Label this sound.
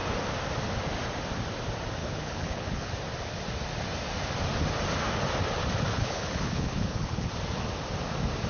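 ocean waves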